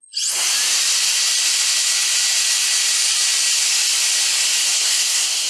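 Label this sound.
air blower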